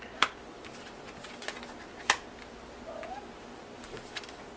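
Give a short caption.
Tarot cards being dealt from the deck and laid down on a cloth-covered table: a scattering of soft clicks and card slaps.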